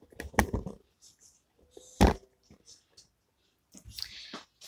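Kitchen handling sounds of metal utensils and a steel bowl: a quick cluster of clattering knocks, one louder metallic clunk with a brief ring about two seconds in, then a short rustle near the end.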